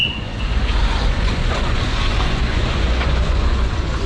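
A mountain bike getting under way on a wet road: steady rushing of wind on the microphone and tyre noise on wet asphalt. A short high tone sounds at the very start.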